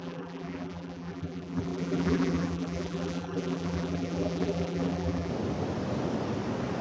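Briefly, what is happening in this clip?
Ocean surf on a sand beach.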